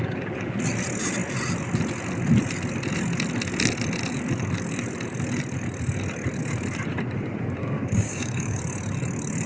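Bicycle being ridden: steady rolling noise, with a high ticking buzz from the coasting freewheel that stops for about a second past the middle.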